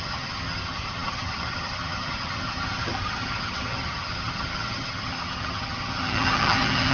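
Heavy vehicle engines, a big tractor and a garbage truck, running with a steady low drone as the tractor drags the truck along the ditch by a chain, growing louder about six seconds in.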